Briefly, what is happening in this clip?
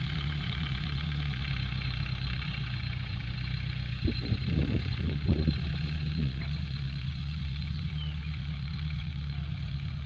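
Engine of a homemade tractor-based sugarcane sprayer running steadily as the machine drives across the field.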